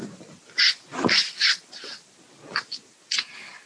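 A few short, soft sounds of breathing and body movement on a yoga mat, with a light knock about a second in and a sharp click near the end.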